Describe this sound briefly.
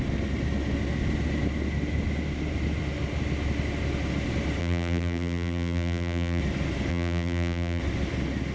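Sport motorcycle engine running steadily at low revs while riding slowly, with a constant rush of wind and road noise.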